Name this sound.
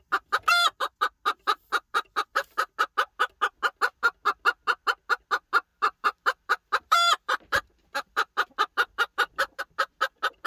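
chicken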